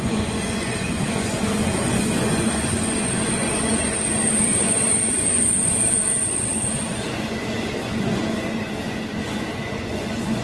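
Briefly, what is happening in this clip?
Florida East Coast Railway intermodal freight cars rolling past at speed, a steady rumble with occasional clicks from the wheels.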